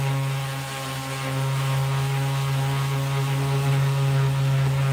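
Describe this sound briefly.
Electric sander running on a wooden board with a steady hum.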